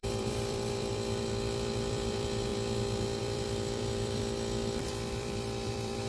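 Steady drone of rooftop HVAC machinery running: a hum with a broad rushing noise. It starts abruptly about a third of half a second in and holds unchanged.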